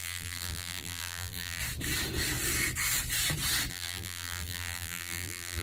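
A cup's flat base rubbed back and forth over copy paper laid on a gel printing plate, burnishing the print onto the paper: a faint, hissy rubbing at about two strokes a second.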